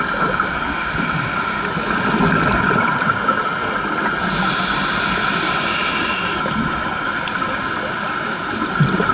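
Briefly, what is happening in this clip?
Underwater sound of a scuba diver's regulator breathing.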